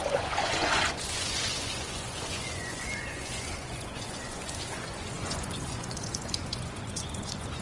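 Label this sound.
dripping water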